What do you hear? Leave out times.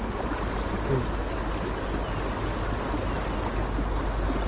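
Fast, rocky mountain stream rushing steadily over rocks.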